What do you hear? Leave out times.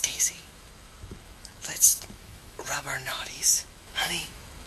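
A man whispering in short, breathy phrases, with pauses between them.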